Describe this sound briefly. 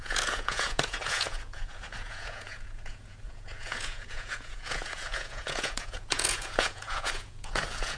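Narrow gingham ribbon being pulled, looped and tied into a bow around a paper pillow box, giving irregular rustling and crinkling handling noises.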